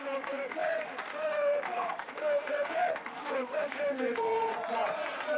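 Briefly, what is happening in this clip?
A crowd of football spectators calling and shouting, many voices overlapping.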